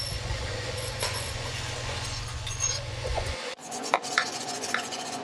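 A steady low hum for about three and a half seconds, then a hand rubbing paste wax onto a plywood sled, with a few light clicks.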